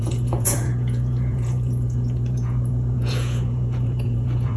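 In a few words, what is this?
noodle slurping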